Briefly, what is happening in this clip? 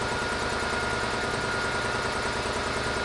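Electric piston air compressor running steadily as it pumps up its tank: an even low pulsing with a thin steady whine above it.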